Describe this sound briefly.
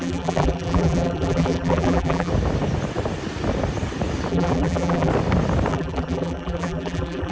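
Heritage passenger train running at speed on the track, heard from an open carriage window: a steady rumble and clatter of steel wheels on the rails.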